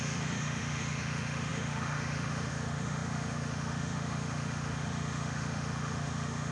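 An AGT Industrial H12 mini excavator's engine running steadily while the machine digs.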